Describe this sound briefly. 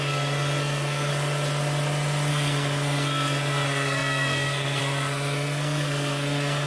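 Compact tractor engine running steadily while it works a front-end loader spreading a compost pile.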